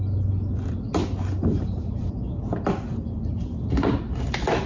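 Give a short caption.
A cardboard model-horse box with a plastic window being opened by hand.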